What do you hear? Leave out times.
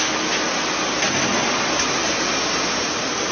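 A stationary ICE 3 high-speed train's cooling fans and air-conditioning running with a steady whooshing noise and a faint hum.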